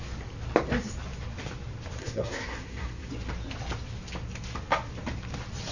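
Room tone with a steady low hum, broken by two short knocks, one about half a second in and one near the end, and faint voices in the background.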